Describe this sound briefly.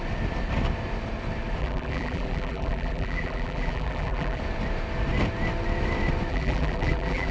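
Motor scooter running at a steady cruising speed.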